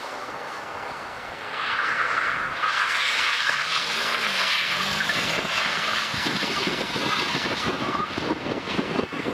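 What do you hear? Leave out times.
Car tyres skidding on a wet road and an engine revving as a small sedan drifts sideways.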